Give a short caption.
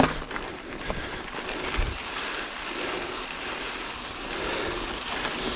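Yeti SB150 mountain bike rolling along a dirt trail: tyres crunching over the ground, with scattered clicks and rattles from the bike over bumps.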